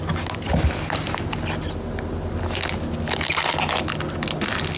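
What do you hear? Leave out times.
Paper and plastic food packaging rustling and crinkling as it is handled in and out of a cardboard Happy Meal box, with a few sharp taps.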